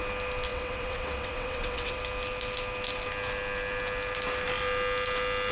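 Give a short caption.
Bulkon hermetic refrigerant compressor, run without oil after its connecting rod has broken, humming steadily with scattered clicks and ticks as it burns out.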